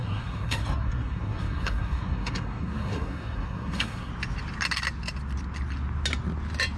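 Light clicks and clatter of camping gear being handled: items taken out of a backpack and a metal fuel bottle picked up and set down, a dozen or so small knocks, over a steady low rumble.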